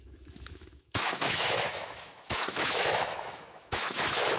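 Three shotgun shots fired in quick succession, about a second and a half apart, each loud and sharp with a short echo trailing off after it.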